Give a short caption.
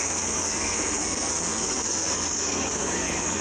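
Crickets chirping in a steady, high-pitched pulsing trill, over a low background hum, with faint short chirps at a lower pitch now and then.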